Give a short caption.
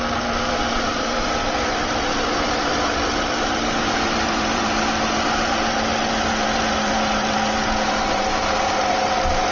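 A 2017 Ram ProMaster's 3.6L Pentastar V6 idling steadily, heard through the open engine bay.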